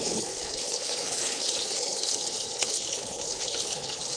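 Galbi (ribs) sizzling as they cook, a steady hiss broken by a few sharp pops of fat.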